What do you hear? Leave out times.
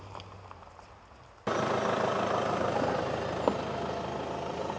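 2020 Land Rover Discovery Sport driving slowly over a stony dirt track: engine running under a steady rush of tyre noise, with tyres crunching and popping on loose stones.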